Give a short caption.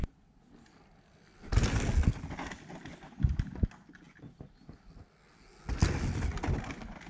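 Mountain bike ridden on a dirt jump trail: several separate bursts of tyre noise on packed dirt and knocks from the bike, each starting suddenly, between quieter gaps.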